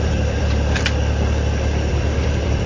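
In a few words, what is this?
drone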